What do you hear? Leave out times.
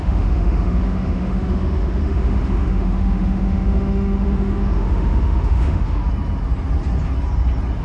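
Volvo B8RLE bus's rear-mounted six-cylinder diesel engine running, heard from inside the passenger saloon as a loud, steady low drone.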